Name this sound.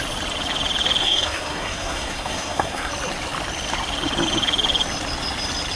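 insects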